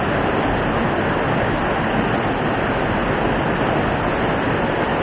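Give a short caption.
Steady rush of fast-flowing water in a ditch channel.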